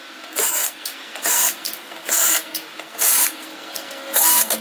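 Cordless electric screwdriver whining in five short bursts about a second apart, backing out the mounting screws of a TV's power supply board.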